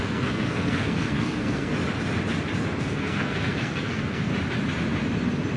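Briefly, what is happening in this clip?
Steel-carrying freight wagons rolling steadily past, a continuous rolling rumble with the clatter of wheels over rail joints.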